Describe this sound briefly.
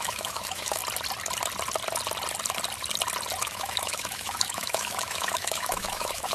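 Small forest stream splashing over rocks in a low cascade into a pool: a steady trickling and splashing of running water.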